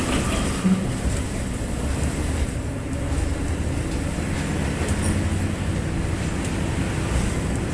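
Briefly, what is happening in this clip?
Interior running sound of a KiHa 28 diesel railcar under way: its DMH17H horizontal eight-cylinder diesel engine drones steadily over wheel and rail noise.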